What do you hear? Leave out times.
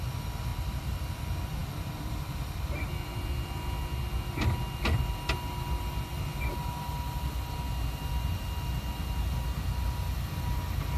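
Flashforge Creator Pro 3D printer running with no filament loaded: a steady hum and whine from its stepper motors and fans, with tones that come and go as the head moves. Several sharp clicks, spread through the stretch, are the print head stuttering and skipping, which the owner suspects comes from a bad stepper motor wire.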